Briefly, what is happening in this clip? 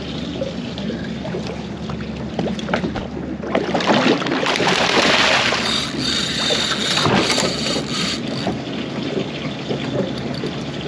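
Steady wind and water noise on a boat at sea.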